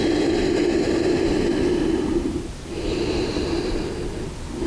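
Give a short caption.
A person's slow, faint breathing.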